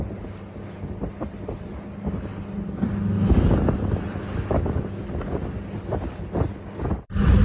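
Boat's outboard motor running under way with a steady low hum, with wind buffeting the microphone and scattered knocks as the hull meets choppy water. Near the end the sound breaks off sharply and the engine comes back louder.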